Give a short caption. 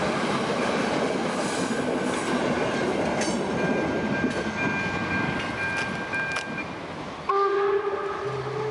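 Steam locomotive whistle blowing long steady blasts.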